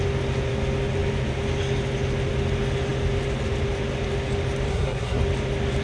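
A steady machine hum with a few constant tones, the drone of a fan or air-conditioning type motor running.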